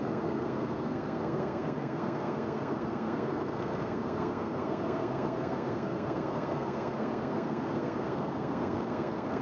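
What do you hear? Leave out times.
Steady in-flight cabin noise of a CC-150T Polaris (Airbus A310-based) tanker: jet engine and airflow rumble heard from inside the aircraft.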